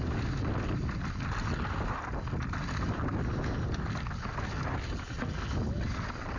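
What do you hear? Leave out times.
Mountain bike ridden fast down a rocky trail, heard from a camera on the rider. Wind buffets the microphone and the tyres rumble over rock and dirt, with frequent rattling knocks from the bike over stones.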